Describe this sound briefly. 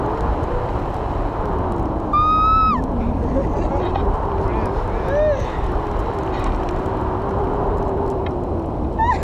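Steady rush of wind buffeting the microphone of a hang glider in flight, with voices running through it and a few short rising cries.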